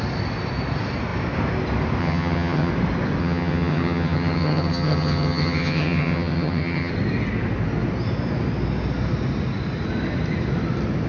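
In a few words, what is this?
traffic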